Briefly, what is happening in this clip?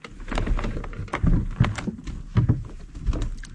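Irregular knocks and clicks of gear and hands on a plastic fishing kayak, with water sloshing and splashing against the hull, as a hooked crappie is played in on a light rod.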